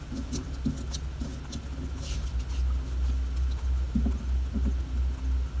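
Paper sticker sheets being handled and laid down on a tabletop: a few light rustles and taps about a half to two and a half seconds in, with fainter ones later, over a low background hum.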